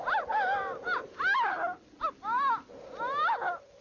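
Crows cawing: a quick run of short, harsh caws, several birds calling over one another.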